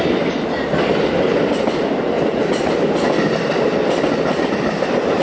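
Super View Odoriko 251-series electric train rolling past as it pulls out, a steady rumble of wheels on rail with irregular clacks over the joints.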